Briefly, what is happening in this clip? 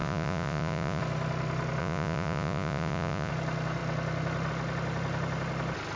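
Steady low mechanical hum of a small motor running, the sound of the toy tractor.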